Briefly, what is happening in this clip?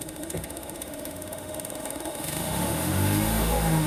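Small model steam engine running, speeding up and slowing down as its steam supply is varied.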